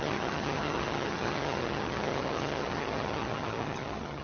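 Sea surf washing as an even, steady rush, with a couple of faint high chirps near the start; it fades out near the end.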